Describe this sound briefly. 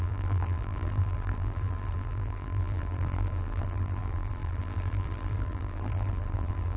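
Steady low rumble of a car's engine and tyres heard from inside the cabin while driving on a wet road, with a faint steady whine above it.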